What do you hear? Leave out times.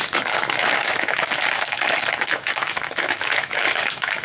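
Plastic flour packet crinkling as it is handled and tipped to pour maida into a steel bowl.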